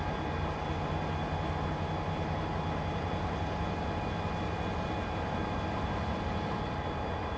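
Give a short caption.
Diesel locomotive running steadily while moving freight cars.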